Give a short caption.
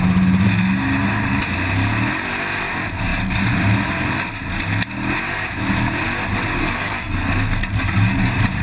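Formula Offroad buggy's engine heard from the cockpit, revving hard and rising and falling again and again with the throttle as the car climbs and drops over rough terrain, under a steady rush of wind and chassis noise.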